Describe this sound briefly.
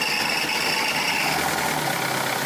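Mercedes-Benz Vito van's diesel engine idling just after starting, filmed under the open bonnet.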